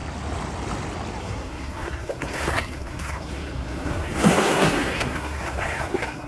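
Small waves washing up the sandy shoreline and over bare feet in the shallows, over a steady low rumble. The wash swells about two seconds in and most strongly about four seconds in, then ebbs.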